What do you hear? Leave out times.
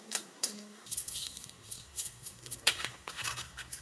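Sequins being sprinkled onto slime in a plastic box: repeated bursts of light crinkly clicks and patter as they drop and settle, coming in several clusters over a low steady hum.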